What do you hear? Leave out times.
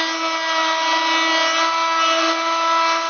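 Rotary tool serving as the spindle of a homemade copy mill, running with a steady high whine while its bit mills a round wooden lure blank, with a continuous rasp of wood being cut.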